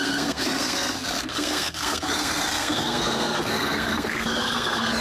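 DeWalt cordless drill running a long twist bit through the Jeep's sheet-metal body, enlarging holes to 25/64" for riv nuts. The motor whine rises and dips in speed and stops briefly several times as the trigger is let off and squeezed again.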